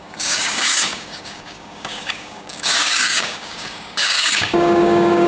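A freshly sharpened knife slicing through a sheet of paper in three short swishes, each a clean cut: the edge passes the paper test. A steady hum starts near the end.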